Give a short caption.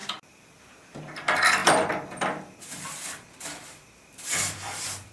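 A cloth rubbing and wiping a wooden window frame in short, irregular strokes.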